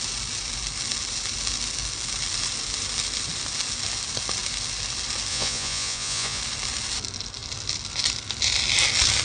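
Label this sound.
frying meat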